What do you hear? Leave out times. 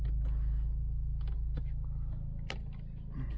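Aftermarket plastic dash trim bezel being pushed and pressed into the dashboard.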